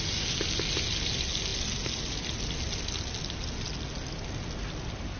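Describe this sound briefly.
Sausage piroshki deep-frying in a pan of hot oil.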